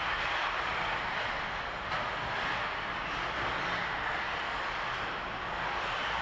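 A pack of 1/8-scale off-road RC buggies racing, their motors making a steady, dense buzz.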